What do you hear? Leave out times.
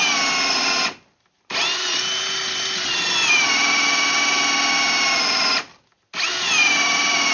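Ryobi One+ 18V brushless hammer drill, in drill mode on a 4 Ah battery, driving a hole saw into a wooden board.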